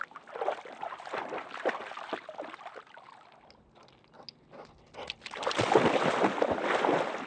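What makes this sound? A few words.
dog splashing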